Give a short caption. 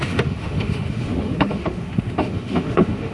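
Sea water slapping against the hull of a small wooden fishing boat, with wind on the microphone and scattered knocks and clicks from the boat.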